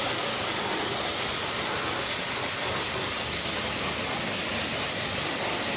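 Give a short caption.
Pressure washer jet spraying water onto a car's engine bay to rinse off degreaser: a steady hiss of spray with a hum underneath.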